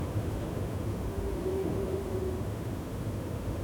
Queens, NS, Canada - Distant harbour Seals calling amongst the wind and waves
On a cold, stormy day seals call from this offshore rock. Their cries gust in the far distance and the wind. The ragged shoreline of the Kejimkujik National Park is very beautiful. Behind the low plants and small trees are in full autumn colours, reds, browns, purple, yellows and oranges.